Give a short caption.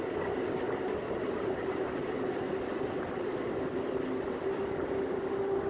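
CBTU Série 900 electric multiple unit running along the line, heard from aboard the car.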